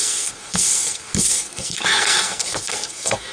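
Sheets of patterned paper rustling and sliding over a craft mat under the hands, in several short swishes, with a few light taps and clicks.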